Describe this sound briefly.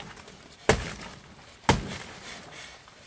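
Sharp knocks and chops at uneven intervals.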